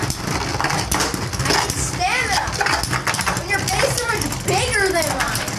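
Two Beyblade spinning tops whirring and clashing in a plastic stadium bowl, a continuous rattle with rapid clicks of collisions. Excited voices cry out over it a few times, about one and a half, three and a half and four and a half seconds in.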